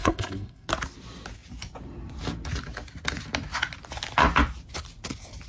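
Cardboard game cards being handled and laid down on a wooden table: scattered soft clicks and rustles, with one louder brushing knock about four and a half seconds in.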